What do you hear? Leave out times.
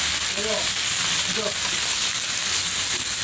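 Raw pork slices sizzling steadily on a hot flat griddle, a dense hiss with fine spitting crackles as more pieces go down.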